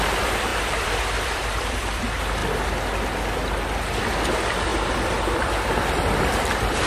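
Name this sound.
noise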